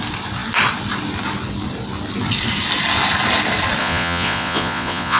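Bajra appe batter sizzling in hot oil in the cups of an appe pan, a steady hiss, with one sharp clink a little under half a second in.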